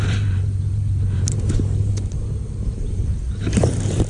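Boat motor humming steadily at a low, even pitch, with a couple of light clicks partway through.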